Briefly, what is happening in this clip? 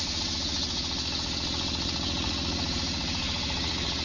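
Engine-driven circular sawbench ripping coconut wood: the engine runs with a steady, fast chug while the spinning blade cuts through the plank.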